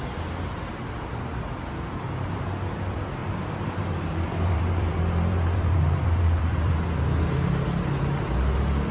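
Dense city road traffic: a steady rumble and hiss of many cars and motorbikes passing below, growing louder around the middle.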